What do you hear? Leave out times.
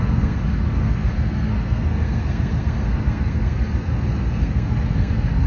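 Union Pacific GE diesel-electric locomotives running as they roll slowly past: a steady low engine rumble.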